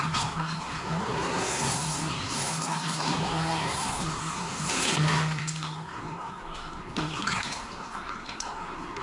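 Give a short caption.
Water splashing and trickling as hands squeeze and handle filled water balloons in a plastic tub of water.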